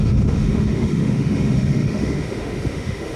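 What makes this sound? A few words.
tractor engine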